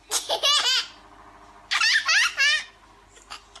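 High-pitched laughter in two bouts: one just after the start and another about two seconds in.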